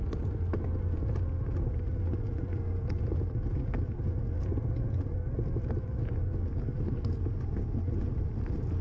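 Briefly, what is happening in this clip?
Mountain bike rolling fast down a gravel track, heard from a bike-mounted camera: a loud, steady low rumble of wind on the microphone and tyres on loose stones, with scattered clicks and rattles from stones and the bike.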